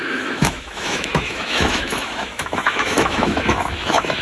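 Footsteps crunching and scuffing over a rocky, rubble-strewn mine floor: uneven steps with a few sharper knocks.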